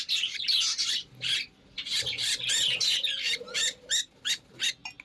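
Budgerigars giving a quick string of short, raspy squawks that stop about five seconds in.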